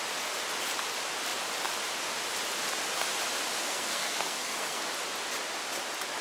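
Steady, even hiss of outdoor ambience, with a few faint ticks.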